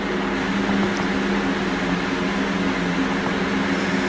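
Steady low hum and faint hiss of a running fan-type machine, unchanging throughout.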